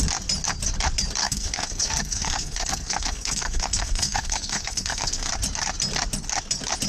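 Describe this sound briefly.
Hooves of a pair of Friesian mares trotting on a paved road, a quick, steady clip-clop from the two horses pulling a carriage.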